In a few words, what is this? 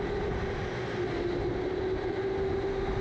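electric go-kart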